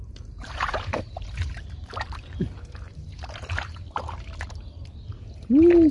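Hands sloshing and splashing in a shallow muddy puddle while digging clams out of the mud, in a series of separate splashes. Near the end a short voiced call, rising then falling in pitch, is the loudest sound.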